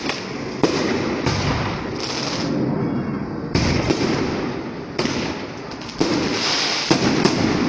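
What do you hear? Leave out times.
Fireworks display.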